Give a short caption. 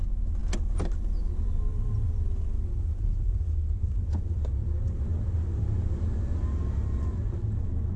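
2001 Porsche Boxster's mid-mounted flat-six running steadily as the car drives slowly, heard from the open cabin with the top down.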